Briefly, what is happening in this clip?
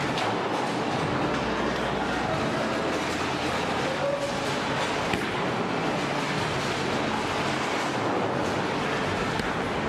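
Bowling alley din.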